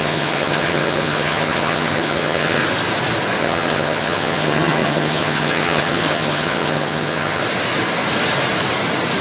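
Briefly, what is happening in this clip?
Heavy storm surf crashing and rushing, with strong gale wind blowing over the microphone.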